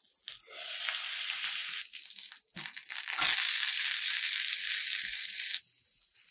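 Shredded potato frying in oil in a nonstick pan, sizzling. There is a click about half a second in, after which the sizzle grows louder, and a knock about two and a half seconds in as a spatula presses and turns the potato, with the sizzle loudest just after. About five and a half seconds in it drops suddenly to a quieter sizzle.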